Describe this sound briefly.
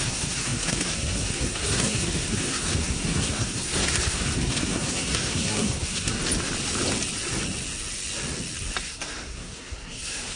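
Mountain bike riding fast down a dirt trail: tyres rolling over dirt, leaves and roots with a steady rumble, and the bike rattling and clicking over the bumps.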